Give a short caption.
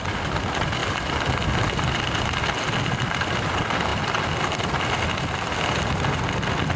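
Wind rushing over the camera microphone during a downhill ski run, with the steady hiss and scrape of skis sliding on packed snow.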